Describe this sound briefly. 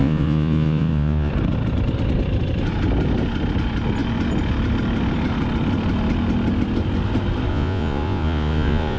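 Single-cylinder two-stroke engine of a Husqvarna TX300i dirt bike under way on a trail, its pitch rising and falling as the throttle is worked.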